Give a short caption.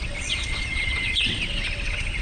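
A chorus of small songbirds chirping and warbling, many short calls overlapping over a light hiss.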